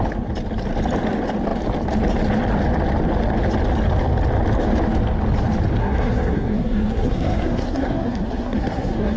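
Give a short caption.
Mountain bike descending loose, rocky dirt trail: tyres crunching over gravel and stones, with many small clicks and knocks from the bike rattling, under steady wind rush on the camera microphone.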